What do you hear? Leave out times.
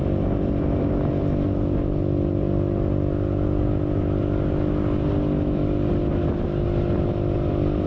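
Motor scooter engine running at a steady, nearly unchanging pitch while riding, with wind and road noise underneath.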